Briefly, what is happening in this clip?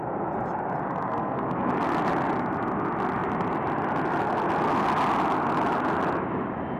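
Lockheed Martin F-35B's Pratt & Whitney F135 engine and shaft-driven lift fan running loud in short-takeoff-vertical-landing mode as the jet hovers and lets down to the runway, a heavy jet rumble with harsh crackling that comes and goes several times.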